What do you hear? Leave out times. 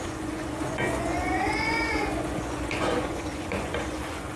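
Wooden spatula stirring chicken pieces in a thick, reduced tomato and soy sauce in a nonstick pan, with light sizzling and several sharp knocks of the spatula against the pan.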